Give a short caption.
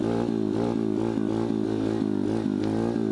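125 cc dirt bike engine pulling a long wheelie, its pitch wavering up and down as the throttle is worked to hold the balance point.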